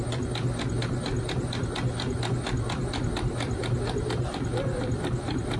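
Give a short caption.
Epson EcoTank ET-2760 inkjet printer printing a page: a steady mechanical whir and hum of the print head and paper feed.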